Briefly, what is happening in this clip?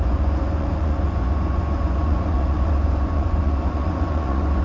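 Tugboat's 450-horsepower engines running at a constant speed: a steady, heavy low drone that swells and dips gently, with faint steady whining tones above it.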